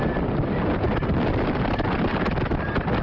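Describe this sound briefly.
Loud, steady wind noise buffeting the microphone over the rush of cars driving at speed on a wet road.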